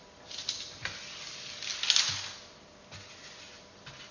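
Marker scratching across parchment paper in three short strokes, the longest about half a second, followed by a few soft knocks against the sheet pan.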